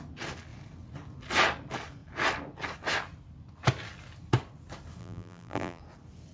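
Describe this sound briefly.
Sponges squeezed and swished through a sink of Ajax dish-soap suds: irregular wet squelches and sloshes.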